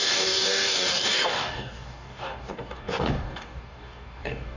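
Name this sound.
air ratchet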